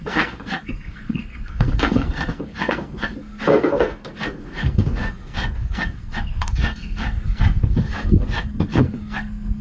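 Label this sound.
scraping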